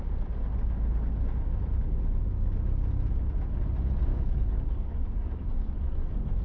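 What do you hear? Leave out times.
Suzuki Every Wagon kei van driving in heavy rain: a steady low rumble of road and engine noise with an even hiss of rain over it.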